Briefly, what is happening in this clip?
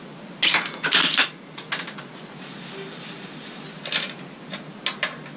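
Irregular sharp clicks and short metallic rattles of bike parts and hand tools being handled while the wheels are fitted to a downhill mountain bike.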